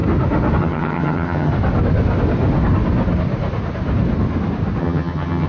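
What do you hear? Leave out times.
Steam locomotive, LSWR S15 4-6-0 No. 506, heard approaching with a train before it comes into view.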